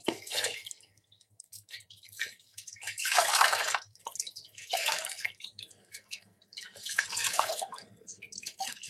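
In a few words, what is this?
water splashing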